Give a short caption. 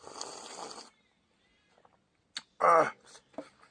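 Close-miked eating sounds of a man eating by hand.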